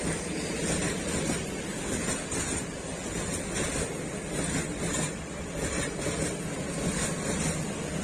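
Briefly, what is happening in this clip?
Freight train of open coal wagons rolling past: a steady noise of wheels on the rails with occasional faint clicks.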